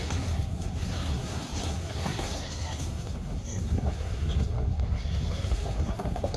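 Off-road vehicle driving slowly over a rough dirt and gravel track: a steady low rumble with many scattered clicks, crackles and creaks.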